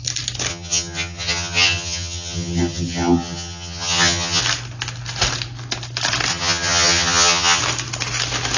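Clear plastic protective film being peeled off a diamond painting canvas, crinkling and crackling as it pulls away from the adhesive. The film is stubborn, and the crackling grows denser in the last few seconds.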